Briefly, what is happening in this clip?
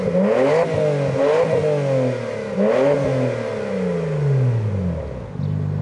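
BMW E92 335i turbocharged 3.0-litre straight-six, breathing through an Eisenmann rear exhaust section.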